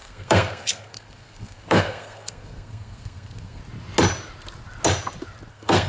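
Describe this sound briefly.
A Schrade Bolo machete chopping into a small tree trunk.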